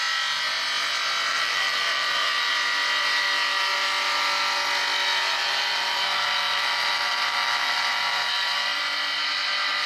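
Radial arm saw running and ripping a maple board lengthwise, blade cutting steadily through the wood with the motor's steady whine underneath.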